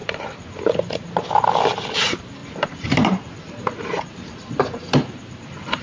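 A small cardboard box and its packaging being handled and opened by hand: soft rubbing and rustling with scattered light taps and clicks.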